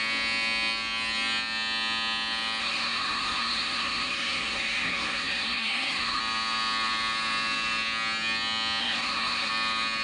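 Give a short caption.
Wahl Senior electric hair clippers running with a steady buzzing hum while cutting short, tightly curled hair.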